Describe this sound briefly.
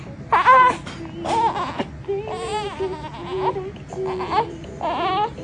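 A 12-day-old newborn crying in a series of short, high, wavering wails, fussing as it strains to lift its head on its tummy.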